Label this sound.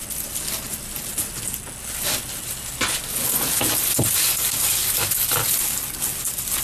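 artificial greenery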